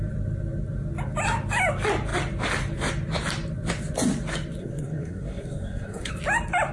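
Yorkshire terrier puppies yipping and squeaking in short high-pitched calls, a run of them with clicks about a second in and more near the end, over a steady low hum.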